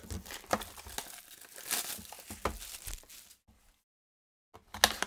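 A Topps Archives Signature Series trading-card box being torn open and its contents unwrapped: irregular cardboard tearing and paper and wrapper crinkling, with a short break about three and a half seconds in.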